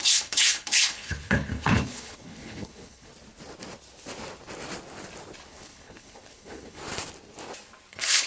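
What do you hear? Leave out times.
Trigger spray bottle squirting bleach solution onto paper towel laid over shower sealant.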